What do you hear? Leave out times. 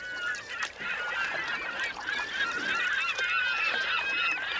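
A flock of waterbirds calling together in several bouts of overlapping cries.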